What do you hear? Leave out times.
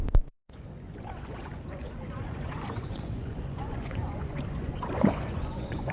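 Kayak paddling: a double-bladed paddle dipping and splashing into the river.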